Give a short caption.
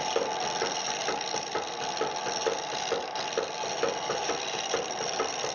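Turning chisel cutting a small spinning piece of wood held in a four-jaw chuck on a treadle lathe: a steady scraping hiss of tool on wood.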